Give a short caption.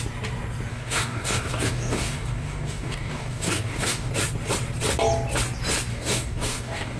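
Clothes being scrubbed by hand in a metal washbasin.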